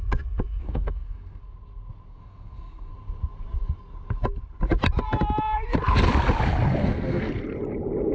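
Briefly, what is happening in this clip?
Underwater sound of a scuba diver breathing through a regulator: a low rumble and scattered clicks.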